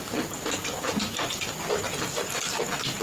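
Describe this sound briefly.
Mukbang eating sounds: chewing and lip smacking on egg curry and rice eaten by hand, with fingers mixing rice on steel plates. A steady run of small wet clicks.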